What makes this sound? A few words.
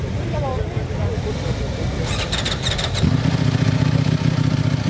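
motorcycle engine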